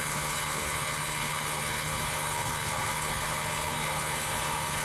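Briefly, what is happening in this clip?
Small airbrush compressor running steadily with air hissing from the airbrush as alcohol ink is sprayed.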